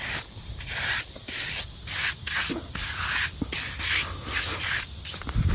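Dry grass clippings being brushed off a flat granite grave marker: about a dozen quick scratchy brushing strokes, each a short hiss, then a few low bumps near the end.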